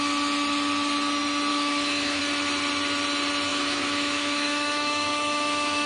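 Electric mixer grinder running steadily, a loud constant motor hum and whir with a light knock near the start, grinding soaked rice and chana.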